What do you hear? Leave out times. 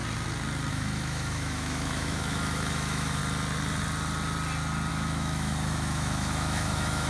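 2003 Great Dane Super Surfer 52-inch stand-on mower's Kawasaki V-twin engine running steadily under load as the deck cuts through tall grass.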